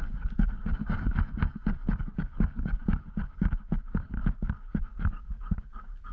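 Handling noise from a GoPro carried on a golden retriever: rapid, irregular knocks and rubbing with a low rumble as the camera jostles against the moving dog.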